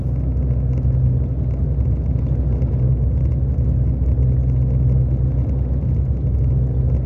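Steady engine and road noise heard inside a delivery truck's cab as it drives along, an even low drone that holds constant without revving up or down.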